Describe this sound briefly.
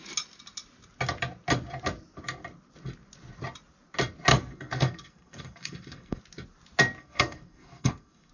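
Metal conduit, fittings and an electrical box clinking and knocking as they are fitted together and tightened by hand.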